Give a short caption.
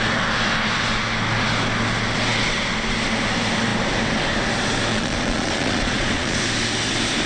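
Air China Boeing 777-300's twin jet engines running at low taxi power as the airliner rolls past.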